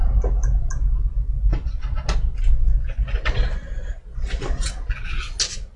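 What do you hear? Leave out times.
Photo-etched brass parts being cut free of their fret with a hobby knife against a cutting mat: an irregular run of sharp clicks and short scratchy scrapes.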